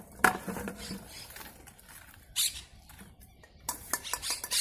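Sharp clicks, knocks and short clatters from handling a plastic bucket and a live eel as it is lifted out. There is one loud knock about half a second in and a quick run of clicks near the end.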